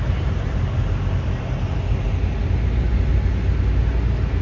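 Chevrolet Corvette V8 engines rumbling at low speed as the cars drive past, a deep, fairly steady exhaust note.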